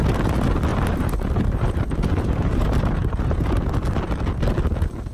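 Heavy wind buffeting the microphone aboard a small motorboat running through choppy sea, with the rush of the boat and water underneath, easing slightly near the end.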